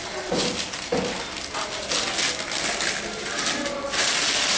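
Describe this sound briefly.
Thin white packing sheet rustling and crinkling as hands wrap a ceramic teapot.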